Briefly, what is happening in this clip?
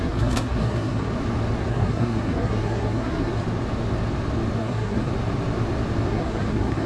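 A steady low mechanical hum, even throughout.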